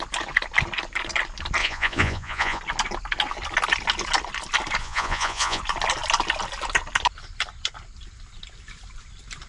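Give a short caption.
Wet pig feed poured from a bucket into a wooden trough, splashing and sloshing.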